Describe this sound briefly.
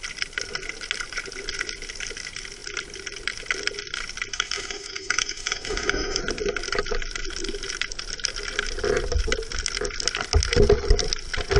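Underwater ambience heard through the camera.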